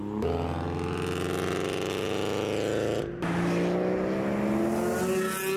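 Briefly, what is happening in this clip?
Modified tuner cars accelerating hard away one after another, the engine note climbing in pitch as each revs up, with sudden breaks at the gear changes several times through.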